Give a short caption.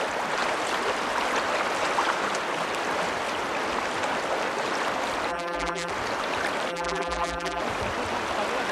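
River water flowing, a steady even rushing noise.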